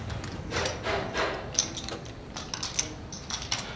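Poker chips clicking against each other as a player handles and shuffles them: a faint, irregular run of light clicks, several a second.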